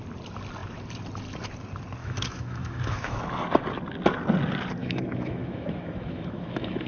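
A crappie landed on a gravel-and-rock bank: a clatter of small knocks and rattles about halfway through, with two sharp knocks half a second apart, over a steady low hum.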